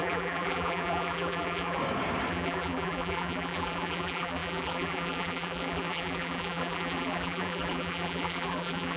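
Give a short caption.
Electric freight trains passing close by: a steady loud rumble and clatter of wagon wheels over the rails and points.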